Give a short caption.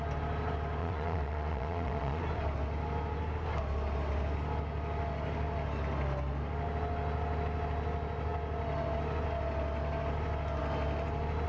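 Tractor engine running steadily under load while pulling a chisel plow, a continuous low drone with a nearly constant pitch.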